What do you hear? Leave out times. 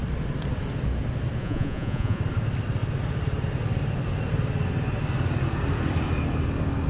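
Steady low rumble of motor traffic, with a few faint clicks.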